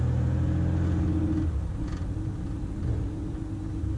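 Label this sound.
truck engine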